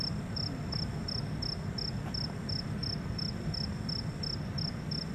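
A cricket chirping in an even rhythm, about three short high chirps a second, over a steady low rumble.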